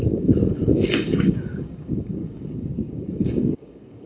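Wind buffeting a head-mounted camera's microphone: an uneven low rumble that cuts off suddenly near the end, with a faint click about a second in.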